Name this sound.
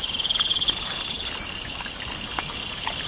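insects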